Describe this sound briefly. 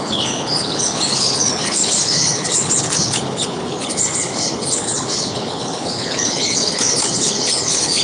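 Small garden songbirds chirping and calling in quick, high notes over a steady outdoor background hiss.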